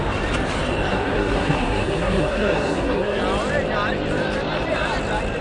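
Crowd voices over a steadily running vehicle engine, with a steady high-pitched tone running alongside.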